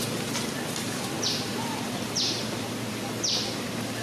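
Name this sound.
bird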